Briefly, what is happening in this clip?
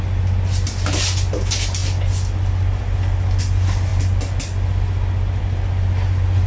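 A steady low hum.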